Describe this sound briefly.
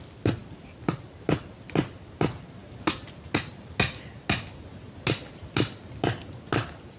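Chopping into wood.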